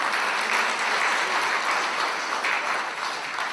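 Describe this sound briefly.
Audience applauding steadily after a speech.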